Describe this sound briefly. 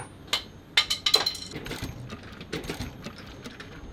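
Mitsubishi industrial sewing machine stitching leather slowly in short runs: a series of irregular clicks and knocks from the needle and mechanism.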